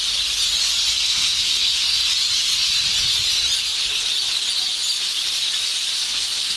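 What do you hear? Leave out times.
A dense, steady insect chorus: a loud, unbroken high buzzing hiss.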